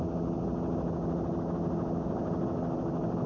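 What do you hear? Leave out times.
Helicopter running steadily overhead: a constant drone of engine and rotor with a steady hum of several tones.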